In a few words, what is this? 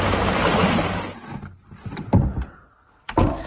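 stream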